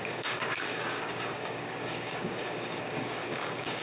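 Rope of a monkey's fist knot being tightened by hand, strand by strand: faint rubbing and rustling of the cord with a few short, sharp clicks.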